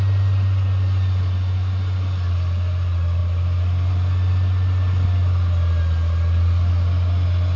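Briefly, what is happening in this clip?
Heavy machinery diesel engine running steadily: a deep, even drone with slight swells and dips in load.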